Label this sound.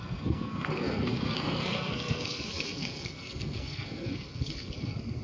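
wind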